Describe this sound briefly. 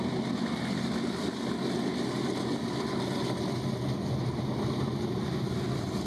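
Several Super Rod speedway cars' engines running together as the pack rolls around the dirt track, a loud, steady engine sound, with engines rising in pitch in the later part.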